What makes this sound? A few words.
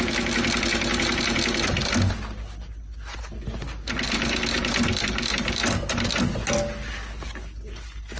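sewing machine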